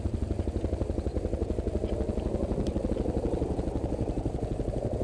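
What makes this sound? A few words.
helicopter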